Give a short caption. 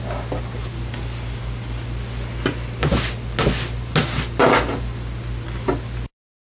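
An acrylic quilting ruler and cotton fabric being shifted and set down on a cutting mat: several short scrapes and taps over a steady low hum.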